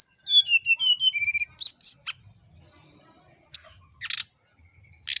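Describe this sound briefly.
Brown-chested jungle flycatcher singing.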